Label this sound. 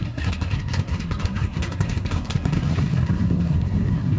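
car engine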